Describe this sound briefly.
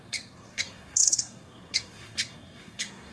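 Blue nuthatch calling.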